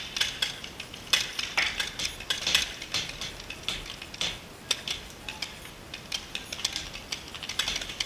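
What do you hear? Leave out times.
Paintball markers firing in rapid strings of pops across the field.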